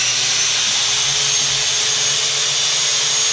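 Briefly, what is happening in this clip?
Slugger magnetic drill's motor running under load as an annular cutter bores through steel plate.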